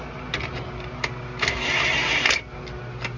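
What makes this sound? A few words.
power wrench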